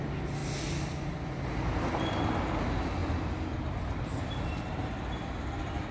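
Town street ambience: a steady low rumble with a short hiss about half a second in.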